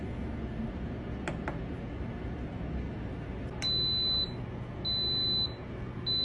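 Instant Pot Duo electric pressure cooker beeping three times, each a long steady high beep of a little over half a second, starting about four seconds in, after two faint clicks. Three beeps like this are the cooker's signal that the pressure-cook program has started.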